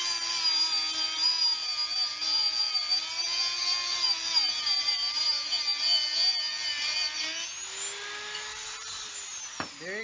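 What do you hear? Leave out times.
Dremel rotary tool with a diamond cut-off disc spinning up to a steady high whine.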